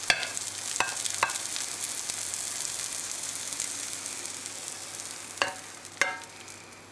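Sujuk slices and fried eggs sizzling in hot fat in a frying pan with the heat off, the sizzle slowly fading as the food slides onto a serving plate. A few sharp knocks of the pan against the plate, three early on and two near the end.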